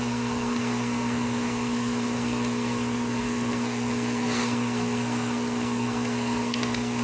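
Steady electrical mains hum with a low background hiss, with a few faint clicks near the end.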